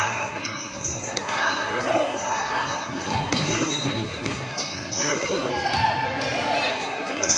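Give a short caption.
Basketball dribbling on a hardwood gym floor, with players' and spectators' voices echoing in a large hall.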